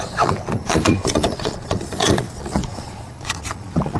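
Irregular small metal clicks and clinks of a washer and wing nut being fitted onto the bolt of an aluminium lee board bracket, the loudest about a second in and again just after two seconds.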